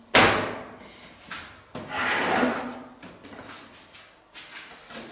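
Side panel of a PC tower case being put back on: a sharp clack as it meets the case, then a scraping rub as it slides into place, followed by a few light clicks.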